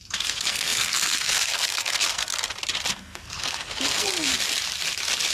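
Clear plastic wrapping being peeled off and crumpled, a loud continuous crinkling and crackling with a brief pause about halfway through.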